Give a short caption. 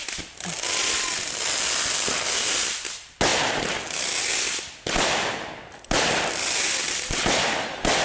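Fireworks going off one after another: bangs and crackling follow in quick succession.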